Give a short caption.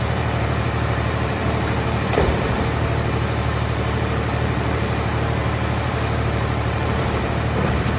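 Scrap car baler's hydraulic power unit running with a steady low drone while the press crushes a car body.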